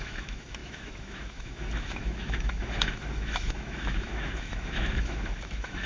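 Horse hoofbeats on a grassy dirt track, heard from the saddle as an uneven run of dull strikes, over a steady low rumble.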